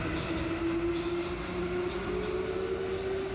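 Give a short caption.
MP73 rubber-tyred Paris Métro train running.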